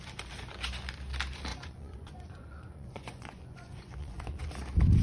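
Paper banknotes and clear plastic binder envelopes rustling and crinkling as they are handled, with scattered small clicks. A loud, dull thump comes about five seconds in and cuts off sharply.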